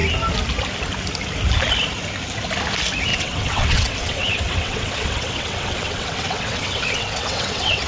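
Water trickling and splashing steadily over the small rock cascades of a man-made stream into its pond.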